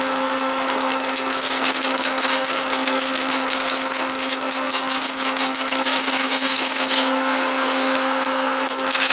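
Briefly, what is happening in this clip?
MOSFET-driven flyback transformer throwing a high-voltage arc: crackling, hissing bursts with a sharp high whine, over a steady low hum.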